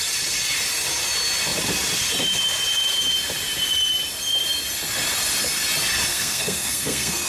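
Freight train rolling past, its wheels squealing on the rails in thin high tones that come and go, over the rumble and clack of the cars on the track.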